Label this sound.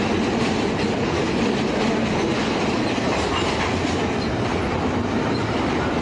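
freight train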